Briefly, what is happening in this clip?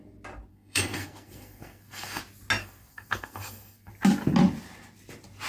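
Metal disc weights clinking and knocking as they are handled on the loading lever of an oil friction test machine, over the faint steady hum of its electric motor.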